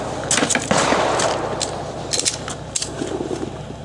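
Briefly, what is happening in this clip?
Footsteps crunching on gravel with scattered clicks as the shooter moves into position.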